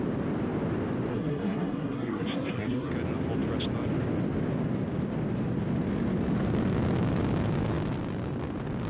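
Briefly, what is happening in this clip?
A Delta IV Heavy rocket's three RS-68A first-stage engines during ascent.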